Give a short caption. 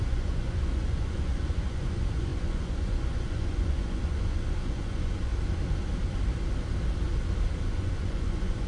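Steady low rumble inside the cockpit of a Boeing 787 taxiing on the ground: the engines and airflow running with the wheels rolling along the taxiway.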